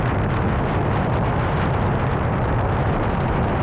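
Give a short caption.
Rushing airflow on the microphone of an electric motorised hang-glider trike in flight, its HPD20 electric motor and propeller giving a steady tone in the quieter stretches.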